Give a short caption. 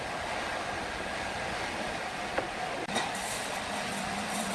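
Horizontal band sawmill machinery running steadily.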